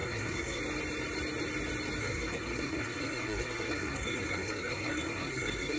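Metal lathe running steadily while a boring bar cuts the inside bore of a spinning metal cylinder: an even machine hum with one steady low tone.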